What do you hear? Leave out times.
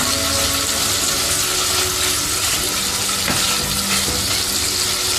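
Paneer cubes sizzling in butter and oil in a nonstick kadai, being turned with a spatula.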